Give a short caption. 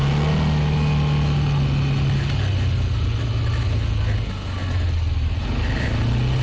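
ATV engine running loud under varying throttle while being ridden.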